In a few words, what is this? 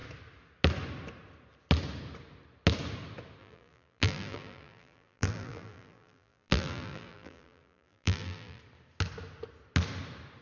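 basketball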